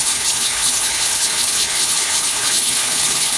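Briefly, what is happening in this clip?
High-pressure water jet from a trigger spray gun hitting the aluminium fins of an air conditioner's indoor unit, a steady loud hiss, as the tar-stained coil is washed.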